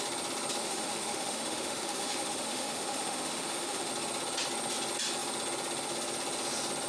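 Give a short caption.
Cine film projector running: a steady mechanical whirr and clatter, with a few sharp clicks.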